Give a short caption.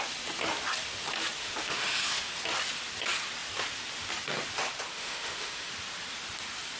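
Mixed pork offal sizzling on a large flat steel griddle while metal spatulas scrape and turn it, with clusters of sharp scrapes and clinks over the steady sizzle.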